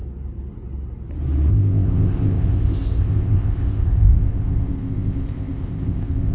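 Car cabin noise while driving through a hairpin bend on a steep mountain road: a steady low rumble of engine and tyres, quieter at first and much louder from about one and a half seconds in.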